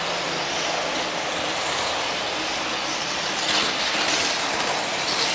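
Märklin model train running along its track, a steady rolling clatter that grows a little louder and brighter about two thirds of the way through as the train comes closer.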